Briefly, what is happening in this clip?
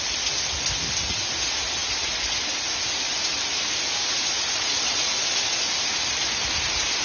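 Steady rain falling, a continuous even hiss of rain on paving, roofs and trees.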